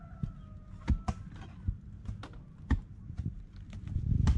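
A small hand tool chopping into soil and roots at the base of a banana clump: a few sharp, irregular strikes, the loudest about a second in and about three seconds in, with a low rumble near the end.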